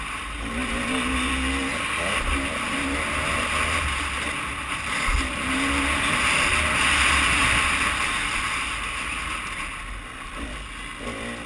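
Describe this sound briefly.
Motocross dirt bike engine revving up and down through the gears as it is ridden round a track, heard from a helmet camera on the rider, with wind buffeting the microphone.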